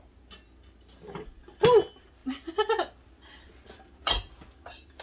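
Clinks and knocks of glass and kitchen utensils being handled, with a couple of short wordless vocal sounds about one and a half and two and a half seconds in, the first the loudest.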